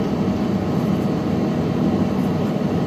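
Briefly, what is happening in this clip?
Steady low machine hum of a running room appliance, even and unchanging throughout, with a few faint light clicks over it.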